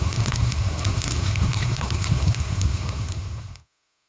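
Fire crackling: a low rumble with scattered sharp pops, one louder pop midway, fading and then cutting off just before the end.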